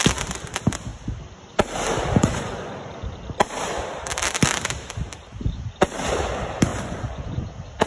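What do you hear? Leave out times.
Aerial fireworks going off.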